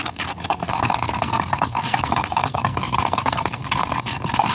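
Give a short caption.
A thin wooden stick stirring fresh rubber latex in a black tapping cup, mixing in acid to set it into cup-lump rubber.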